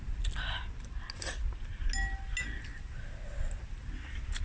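A metal fork clinking and tapping against a ceramic bowl of noodle soup a few times; the clearest clink, about two seconds in, rings briefly.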